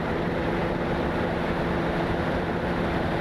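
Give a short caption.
Flex-wing microlight trike's engine and pusher propeller running steadily in level flight, holding one even pitch with no change in power.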